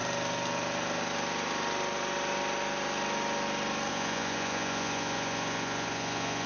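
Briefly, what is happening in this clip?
Hatlapa L20 electric-motor-driven piston air compressor running steadily, pumping air into its receiver.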